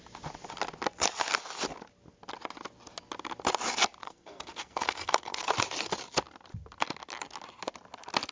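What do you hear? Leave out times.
Clear plastic blister and cardboard backing of a die-cast toy car's retail card being crinkled and torn open by hand, in irregular bursts of crackling with sharp clicks.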